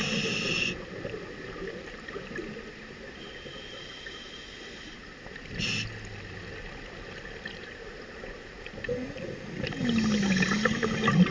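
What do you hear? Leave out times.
Scuba diver breathing underwater through a regulator: three bursts of exhaled bubbles gurgling past, each ending in a hiss from the regulator, with quiet water noise between breaths.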